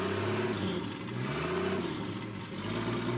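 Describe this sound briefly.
Cold turbocharged engine on a run stand, revving unevenly up and down.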